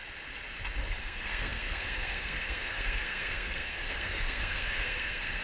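Whitewater rapids rushing around a kayak, getting louder about a second in as the boat runs into a foaming drop, heard close up from the cockpit.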